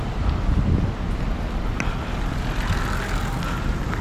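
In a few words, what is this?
traffic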